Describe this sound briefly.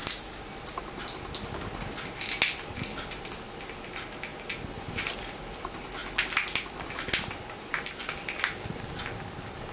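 Senegal parrot cracking and chewing a peanut shell with its beak: irregular sharp crunches and clicks that come in clusters.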